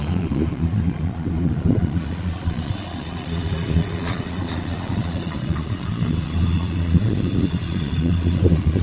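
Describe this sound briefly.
Diesel dump trucks and an excavator running, with scattered knocks and thuds from the machinery.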